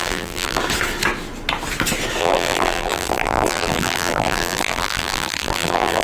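Paper rustling and crackling as a glossy assembly-guide magazine is opened and its pages are turned by hand, in a string of short irregular rustles.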